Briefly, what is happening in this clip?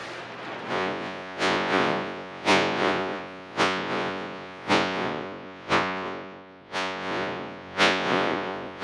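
A steady rushing noise.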